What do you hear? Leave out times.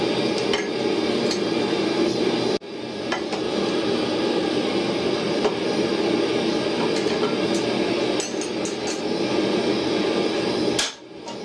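A forge running with a steady loud rush, with faint clinks of tools.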